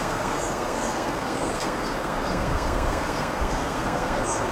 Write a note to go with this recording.
early autumn morning in ginostra, stromboli. i missed the donkeys.